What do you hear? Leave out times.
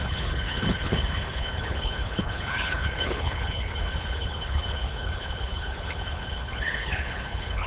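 Steady outdoor background: a constant high-pitched drone over a low rumble.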